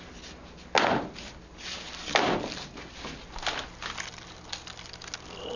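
Mallet knocking the side wall of a resin-pour mould loose from a cured epoxy slab: two loud thumps about a second and a half apart, then a few lighter knocks, over a steady low hum.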